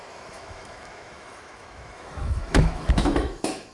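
A lit propane torch being dropped: a low rumble, then several sharp clattering knocks within about a second as the metal torch hits and bounces, its flame blowing out.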